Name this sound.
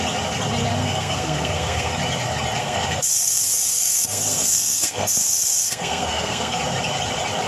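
compressed air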